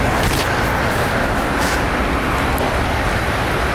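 Steady rushing outdoor street noise, with a few faint ticks.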